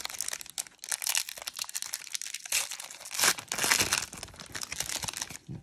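Crinkling and tearing of a baseball card pack wrapper being ripped open and crumpled by hand. It crackles steadily, with louder bursts about two and a half and three and a half seconds in, then dies down near the end.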